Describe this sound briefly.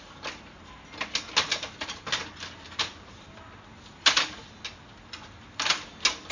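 Irregular sharp plastic clicks, snaps and knocks as the rear door panel of an HP LaserJet P3015 laser printer is handled and fitted onto its hinges.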